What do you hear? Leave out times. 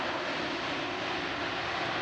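Airbus A330-300 with Rolls-Royce Trent 700 jet engines landing: a loud, steady jet rumble and whine, with faint tones slowly shifting in pitch as the airliner flares, touches down and rolls out on the runway.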